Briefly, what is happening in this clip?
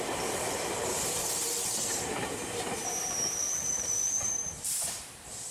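Level crossing alarm ringing steadily as a Toyohashi Railway 1800 series electric train approaches.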